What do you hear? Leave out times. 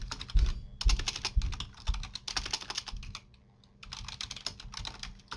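Computer keyboard typing a short phrase in quick runs of keystrokes, some landing with a low thump.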